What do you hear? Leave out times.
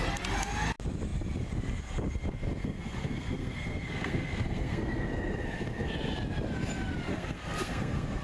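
CNG-powered Peterbilt 320 garbage truck running as it drives up, with a whine that glides up and down in pitch over the engine noise.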